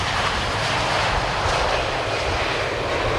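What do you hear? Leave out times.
Jet engines of an Airbus A320 rolling past on the runway.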